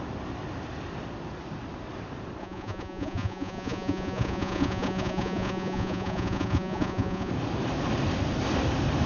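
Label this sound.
surf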